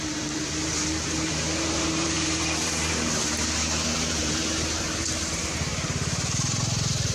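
A motor vehicle engine running with a steady low hum. It swells, eases, then grows loudest near the end with a fast throb.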